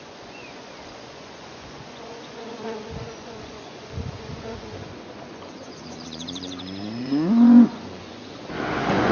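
A cow on the riverbank mooing: one long call that rises in pitch and is loudest as it ends, about seven and a half seconds in. Just before it there is a short run of high, rapid chirping, and near the end a steady rushing noise comes in.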